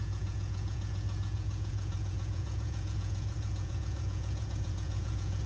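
Small-block Chevy V8 with an Edelbrock AVS2 650 carburettor and headers idling steadily, with an even, fast low pulse from the exhaust.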